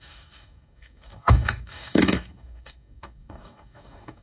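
Two thumps on a work surface while a handmade journal is handled: a sharp one about one and a half seconds in and a longer, rustling one just after, amid faint paper and fabric rustling.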